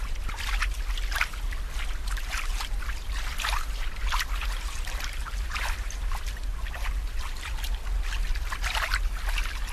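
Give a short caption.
Water trickling and bubbling in many small irregular splashes, over a steady low hum.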